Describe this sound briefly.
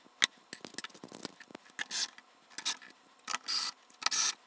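A cordless drill-driver running in short bursts, driving small screws into a sheet-metal rack enclosure, among sharp clicks and clatter of the metal panels and screws being handled.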